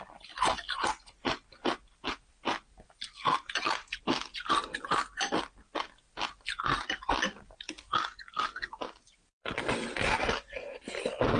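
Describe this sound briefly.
Shaved ice topped with passion fruit pulp being bitten and chewed close to the microphone.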